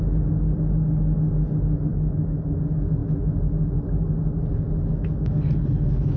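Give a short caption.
A car driving along a city street.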